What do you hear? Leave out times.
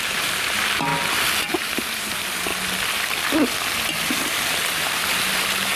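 Hen pieces sizzling as they sear in hot oil in a metal pot, a steady frying hiss: the sound of oil hot enough to brown the meat.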